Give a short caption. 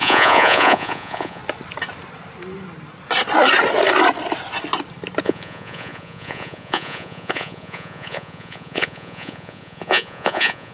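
A metal spatula scraping and knocking against an aluminium cooking pot as chicken pieces are stirred.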